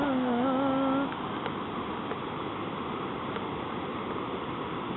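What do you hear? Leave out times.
Small waterfall and creek water rushing steadily over rock ledges.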